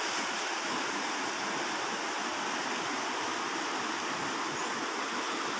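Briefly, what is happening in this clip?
Fast, swollen river rushing over boulders and rapids: a loud, steady rush of water that does not change.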